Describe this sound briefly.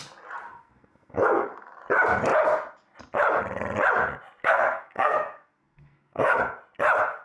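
Staffordshire bull terrier barking over and over at a phone playing back a recording of his own barking, the live and recorded barks mixing.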